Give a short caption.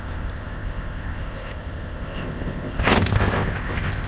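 Steady low rumble and road noise of a vehicle driving on a snowy highway, heard from inside the cab.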